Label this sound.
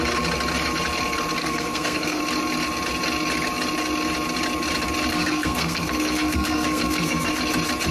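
wood lathe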